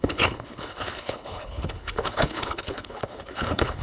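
Cardboard box being opened by hand: the flaps are pulled back and the packing inside is handled, giving irregular scrapes, taps and rustles, the sharpest about two and a half seconds in.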